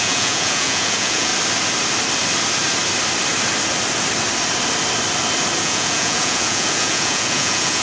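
Rows of tea-factory leaf-cutting machines and their leaf conveyor belts running together as one loud, steady, unbroken machine noise.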